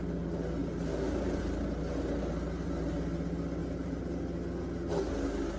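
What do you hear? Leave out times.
Lumag Rambo HC10 chipper shredder's petrol engine running steadily while branches are fed into the hopper.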